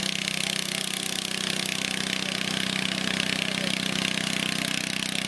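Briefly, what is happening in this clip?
Garden tractor engine running steadily with a constant, pitched engine note.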